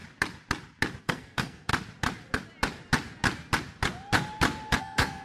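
Fireworks going off in a rapid, even string of sharp bangs, about three a second, as a volley of aerial shells bursts in white stars. A steady whistling tone comes in near the end.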